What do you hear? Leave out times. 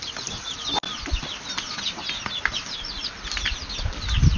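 Chickens calling: a quick run of short, high, falling peeps.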